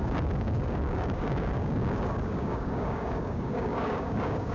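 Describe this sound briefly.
Wind buffeting the camcorder's microphone: a loud, steady low rumble with no let-up.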